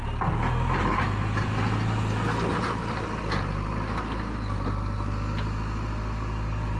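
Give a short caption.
A JCB 3DX backhoe loader's diesel engine running steadily throughout.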